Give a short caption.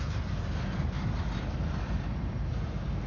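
Freight train rolling past.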